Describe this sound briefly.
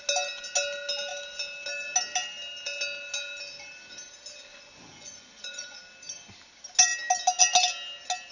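Cowbells on a small herd of cattle clanking irregularly and ringing as the cows walk, several bells of different pitch overlapping.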